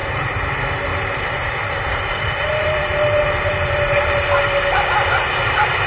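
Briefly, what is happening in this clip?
Airbus A320neo airliner's turbofan engines running at low taxi power as it rolls along the runway after landing.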